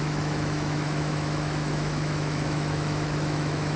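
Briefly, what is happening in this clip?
Steady electrical mains hum over a constant hiss: the background noise of an old recording, with no distinct work sounds.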